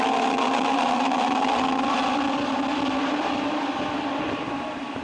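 A pack of Legends race cars, with Yamaha motorcycle engines, running past together as a steady blend of engine notes. The sound fades over the last second or two as the field pulls away.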